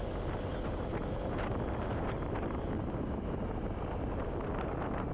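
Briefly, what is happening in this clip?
Wind buffeting the microphone of a moving Honda PCX scooter, with the scooter's engine humming steadily underneath.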